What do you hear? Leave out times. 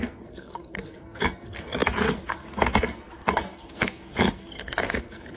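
Clear ice cubes bitten and chewed close to the microphone.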